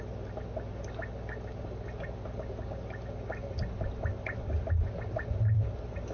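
Aquarium water trickling and dripping, with many small scattered drops over a steady low hum. There are a few low thumps in the second half.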